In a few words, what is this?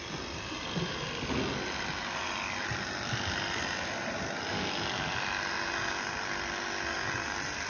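electric clippers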